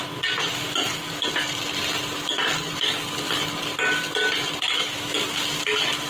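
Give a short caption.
Scrambled eggs frying in a kadai, a metal spatula scraping and knocking against the pan in quick irregular strokes over a steady sizzle.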